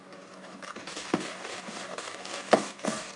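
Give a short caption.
Wire balloon whisk beating an egg into creamed butter and sugar in a plastic mixing bowl.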